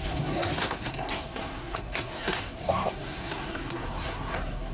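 Car cabin noise: a low steady engine and road hum under a string of sharp clicks and knocks.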